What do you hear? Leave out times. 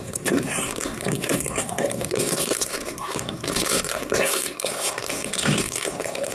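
Plastic packing tape and wrapping on a parcel crinkling and tearing as hands pull at them, in irregular crackles.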